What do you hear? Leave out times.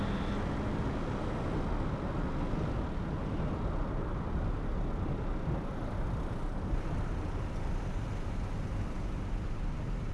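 A car being driven: a steady rumble of road and engine noise, with the engine notes of surrounding traffic drifting up and down.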